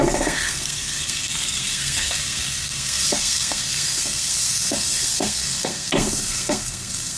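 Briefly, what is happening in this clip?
Butter sizzling on a hot griddle pan as a block of butter is rubbed across it, starting suddenly as it first touches the pan. A steady hiss runs under scattered sharp pops and spits.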